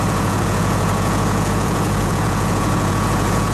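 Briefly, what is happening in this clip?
Piper Super Cub's air-cooled flat-four engine and propeller idling steadily, heard from inside the cockpit.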